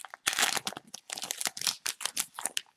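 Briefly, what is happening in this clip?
Foil wrapper of an Upper Deck hockey card pack crinkling and tearing as it is torn open by hand.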